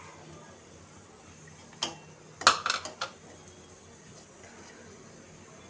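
A steel spoon stirring in a stainless steel pot of simmering milk and clinking against the metal: one knock about two seconds in, then a quick run of clinks about a second later.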